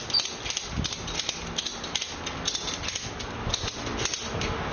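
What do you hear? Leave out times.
A ratchet strap being cranked, its pawl clicking in quick, repeated strokes as it tensions a chain running through a pulley to hoist a heavy load.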